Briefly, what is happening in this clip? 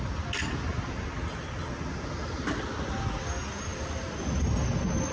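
Low, uneven rumble of road traffic.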